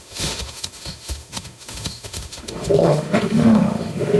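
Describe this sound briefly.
Lions growling over a giraffe kill, with scuffling and thuds as they grapple with the carcass. It opens quiet apart from faint regular high chirps.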